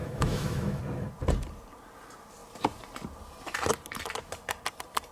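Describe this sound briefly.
Irregular light clicks and taps.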